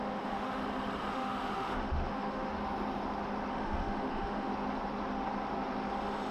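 Monarch CY engine lathe running, taking a finishing turning pass on a steel rod: a steady machine hum with the cutting noise over it, and a couple of soft low thumps about one and a half and three and a half seconds in.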